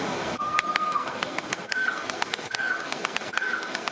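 A bird whistling four clear notes: one longer steady note, then three shorter, higher notes that drop in pitch at the end. Sharp clicks and water splashing run underneath.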